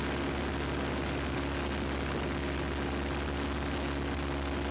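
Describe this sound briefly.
Piper PA-17 Vagabond's piston engine and propeller running steadily in cruise, a constant low drone with a steady hum, heard from inside the small cabin.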